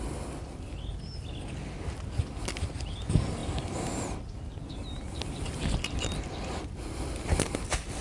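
Rustling and irregular sharp clicks from an abandoned fishing net being worked and hauled in by hand.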